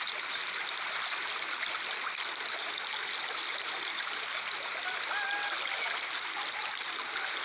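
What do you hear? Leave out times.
Muddy rainwater runoff flowing steadily over a breached earthen field bank into a flooded field.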